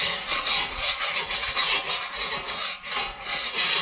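Loud rhythmic scraping or rasping strokes, about two a second.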